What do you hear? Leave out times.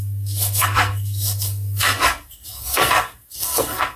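A knife chopping apple into small pieces on a plastic chopping board.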